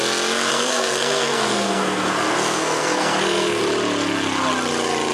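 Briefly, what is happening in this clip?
Lifted mud truck's engine revving hard, its pitch rising and falling as it churns through the mud pit, over the rush of mud and water flung from the big tires.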